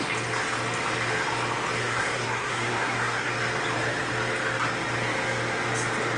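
Vertical slow juicer running while carrot pieces are pushed down its feed chute: a steady low motor hum that pulses about three times a second, with faint crackling as the carrot is crushed.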